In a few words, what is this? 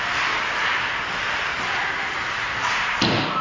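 ice rink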